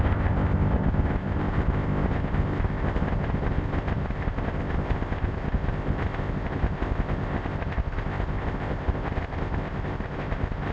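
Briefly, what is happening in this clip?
Steady wind rush on the microphone of a motorcycle cruising at highway speed, mixed with its engine and tyre noise.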